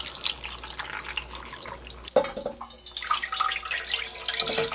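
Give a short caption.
Soy-sauce pickling brine being poured.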